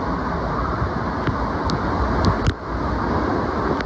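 Hurricane eye-wall wind blowing loud and steady off the water with driven rain, buffeting the microphone into a heavy low rumble. A few sharp ticks cut through it, and it eases briefly about two and a half seconds in.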